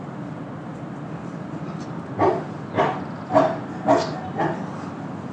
Diagonal 39b Sur, Bogotá, Colombia - Residential area New Villa mayor
3:00 pm
Portal de las villas residential complex, new villa mayor neighborhood, In the distance you can hear the noise of the city, while more closely, two little birds singing and answering each other, in addition to that a worker is sawing a table of wood.